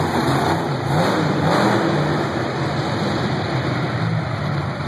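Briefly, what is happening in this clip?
Monster truck engines revving and running, their pitch rising and falling.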